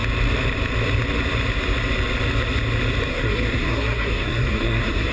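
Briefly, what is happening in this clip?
Motorcycle engine running at road speed, heard from on board the bike, with steady wind rush over the microphone.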